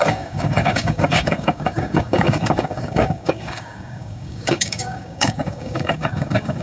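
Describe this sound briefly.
Screws and a screwdriver being handled while screws are put back into a bread maker's base: irregular light metallic clicks and small rattles, with a few sharper single clicks.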